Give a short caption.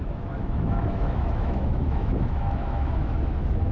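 Busy sidewalk ambience: a steady low rumble with traffic on the road alongside and the faint chatter of passing pedestrians.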